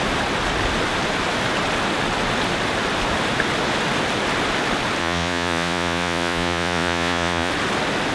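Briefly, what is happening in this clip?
River rapids: whitewater rushing steadily over rocks, an even hiss-like rush with no breaks or changes.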